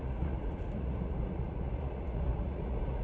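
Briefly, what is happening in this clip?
Passenger train running at speed, heard from inside the carriage.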